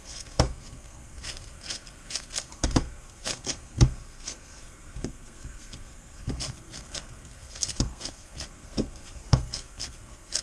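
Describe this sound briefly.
Plastic clicks and clacks of a MoYu Meilong 10x10x10 puzzle cube being turned one-handed during the centers stage.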